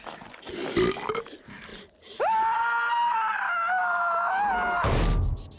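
A long, high scream that swoops up sharply about two seconds in and is held for about two and a half seconds, wavering in pitch, then breaks off into a short, low rumbling blast.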